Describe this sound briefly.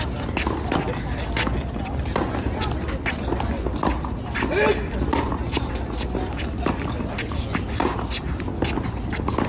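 Tennis ball being hit back and forth in a baseline rally.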